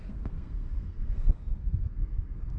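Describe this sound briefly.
Wind buffeting the microphone as a steady low rumble.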